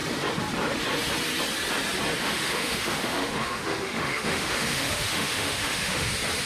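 Replica of Stephenson's Rocket steam locomotive running along the track pulling a passenger carriage, with steady steam hissing and exhaust chuffing.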